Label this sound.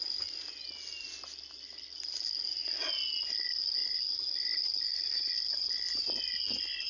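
insects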